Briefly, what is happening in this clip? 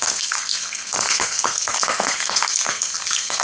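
Rain falling on broad leaves.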